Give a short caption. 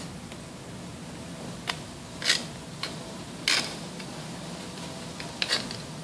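A metal pliers-type hand tool scraping and clicking against a concrete floor.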